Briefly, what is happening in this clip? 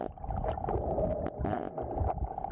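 Muffled underwater noise of moving river water around a submerged camera: a dense low rumble with scattered clicks and knocks.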